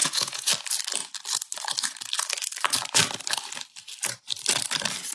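Foil wrapper of a Pokémon trading card booster pack being crinkled and torn open, a dense run of papery crackles that eases slightly near the end.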